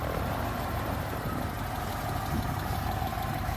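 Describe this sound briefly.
UL Power UL350iS flat-four aircraft engine turning a three-bladed in-flight adjustable-pitch propeller, running steadily in a ground run.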